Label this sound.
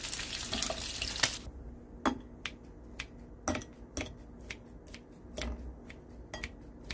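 frying pan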